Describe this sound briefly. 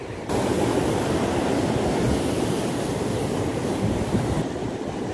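Sea surf rushing, with wind.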